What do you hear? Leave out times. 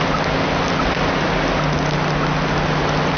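Steady rush of water with scattered drips and light ticks, over a low steady hum.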